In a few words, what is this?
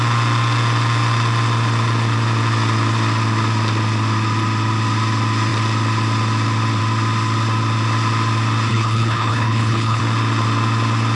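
vehicle engine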